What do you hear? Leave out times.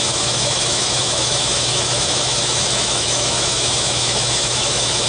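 Kitchen tap running steadily, a full stream of water pouring into the sink, with a low steady hum underneath.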